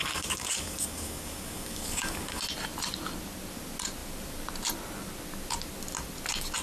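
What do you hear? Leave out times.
Irregular small metal clicks, taps and scrapes as a homemade nail tool works dents out from inside a thin brass lighter shell against an anvil.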